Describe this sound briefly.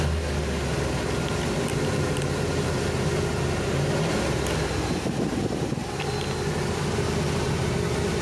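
Ford E-150 van's engine idling, heard from inside the cab.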